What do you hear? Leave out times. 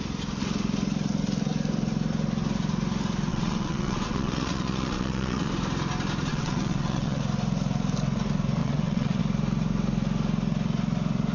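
Traditional sugarcane-juice crushing machine running, its powered vertical rollers pressing sugarcane stalks with a steady engine-like drone.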